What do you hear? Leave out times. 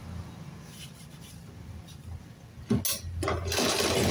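Sewing machine stitching the folded hem of a kurti.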